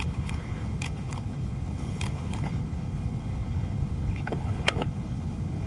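DSLR camera shutter firing single frames: about eight short, sharp clicks at irregular intervals, some in close pairs, the strongest about five seconds in, over a steady low rumble.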